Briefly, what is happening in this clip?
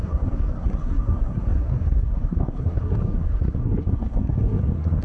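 Vehicle rumble with gusty wind buffeting the microphone.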